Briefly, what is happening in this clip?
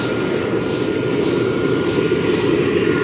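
A steady mechanical drone with a thin, steady high whine running over it, like a motor or fan.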